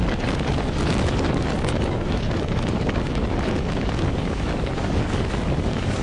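Wind blasting the microphone held out at the window of a fast-moving passenger train, a steady rushing noise, with the train's running noise underneath.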